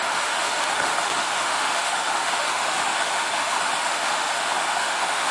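Steady sizzling from chicken in the hot pot of a Cosori multi-cooker left on browning mode, with a couple of light clicks from a spice jar being shaken about half a second in.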